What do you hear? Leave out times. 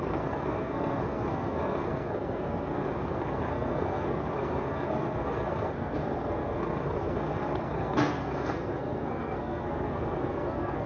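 Heavy diesel machinery of a container forklift and truck running steadily.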